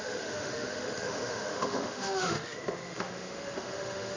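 National electric juice extractor running steadily as fruit is pressed down its feed chute with a plastic pusher. There are several knocks, and a short falling whine about two and a half seconds in.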